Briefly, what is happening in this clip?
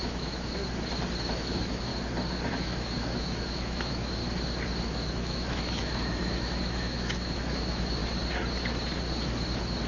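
Crickets chirping steadily in a high, evenly pulsed trill, over a steady low electrical hum and hiss.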